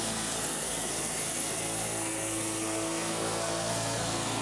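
Cabin noise of an experimental battery-powered electric plane in flight: a steady drone from its electric motor and large rear propeller over rushing airflow, with a slightly stronger hum briefly near the middle.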